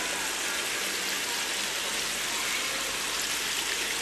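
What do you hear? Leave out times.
Steady splashing and rushing of water from a cascading indoor fountain.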